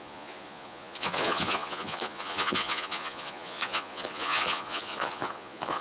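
A cat clawing and scrabbling at an interlocking foam floor mat, a quick flurry of scratches, taps and rustles that starts about a second in and dies away near the end.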